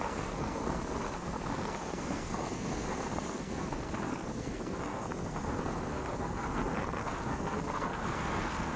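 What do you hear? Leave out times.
Wind buffeting the microphone in a steady rush, over waves breaking on the shore.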